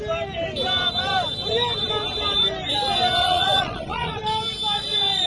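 A group of protesters shouting slogans, many voices overlapping and rising and falling together.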